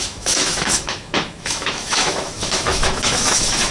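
Paper rustling and crinkling as a folded letter is opened and handled, in short, irregular swishes.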